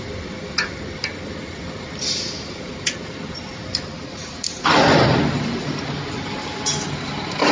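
Spiral duct forming machine working: a few light metallic clicks, then two loud sudden bursts of machine noise, the first about four and a half seconds in and fading over a couple of seconds, the second near the end lasting about a second.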